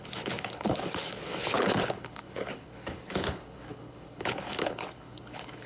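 Clear plastic packets and paper sleeves of rubber stamps and metal dies crinkling and rustling as they are flipped through, in several short bursts, the loudest about two seconds in.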